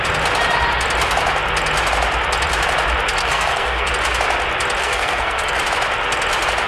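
A roller blind rattling as it is wound down with its hand crank: a dense, steady rattle with faint clicks repeating two or three times a second.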